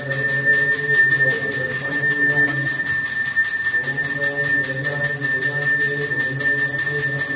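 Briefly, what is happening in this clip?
Temple puja bell rung continuously during the abhishekam.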